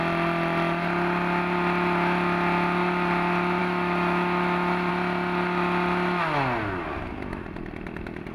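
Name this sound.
brush cutter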